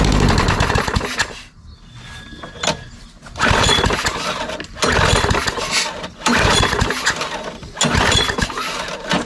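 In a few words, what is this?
lawn mower engine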